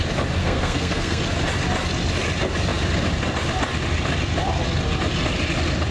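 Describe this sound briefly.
Amtrak train of Amfleet coaches pulling away, with a steady rumble and the clickety-clack of its wheels rolling over rail joints and switches.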